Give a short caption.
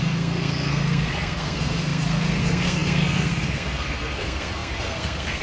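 Indistinct voices over a steady low hum of background noise.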